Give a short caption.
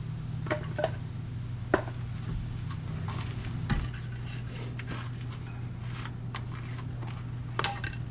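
Split firewood pieces knocking together as they are picked up and stacked: a handful of sharp wooden clacks spread through, over a steady low hum.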